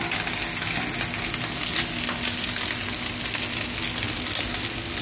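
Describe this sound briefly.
Rice and egg frying in a hot pan: a steady sizzle with many small crackles.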